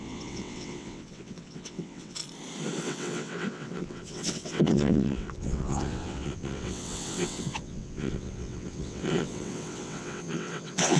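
Handling noise on a bass boat: rustling with scattered clicks and knocks as gear is moved about. There is a louder thump about halfway through and another near the end.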